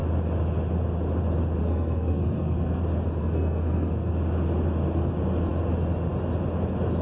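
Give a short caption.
Steady road noise inside a moving car's cabin at highway speed: a constant low rumble of engine and tyres.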